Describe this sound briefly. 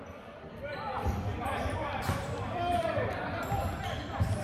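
Indoor basketball game: a ball bouncing and thudding on a hardwood court among players' footsteps, under a constant din of players and spectators shouting and chattering, echoing in a large gym.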